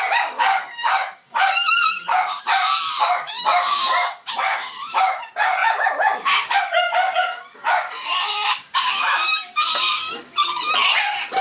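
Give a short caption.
Small dogs yipping and barking in quick, high-pitched runs.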